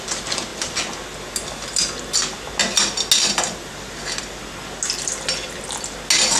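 A metal ladle stirring a watery crab curry in a stainless steel pan. It gives scattered clinks and scrapes against the pan, a run of them around the middle and a louder scrape near the end.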